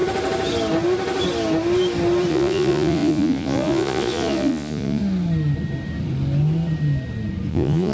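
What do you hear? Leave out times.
Drift car's engine revved hard in quick repeated blips.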